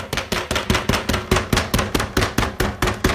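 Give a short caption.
French bulldog crunching a prawn cracker close up.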